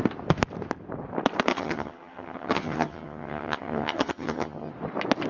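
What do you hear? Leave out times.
Professional fireworks display going off in a dense, continuous barrage.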